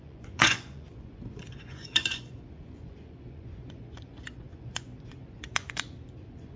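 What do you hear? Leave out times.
Unpacking a plastic TV remote from a padded paper mailer.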